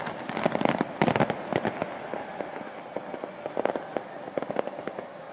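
Aerial fireworks shells bursting in rapid volleys of sharp cracks and pops. The bursts come thickest about half a second to one and a half seconds in, then again about three and a half to four and a half seconds in.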